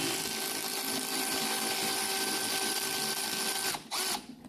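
Milwaukee cordless electric ratchet running steadily for about four seconds, its motor whining as it backs a housing bolt out of a hydraulic steering pump. It cuts off, and a couple of short knocks follow.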